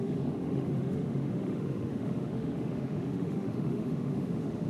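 Steady cabin noise of a jet airliner in flight, the engines and rushing airflow heard from a window seat as an even, low drone.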